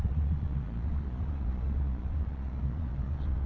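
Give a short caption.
Steady low rumble of outdoor city background noise, with street traffic the likely source.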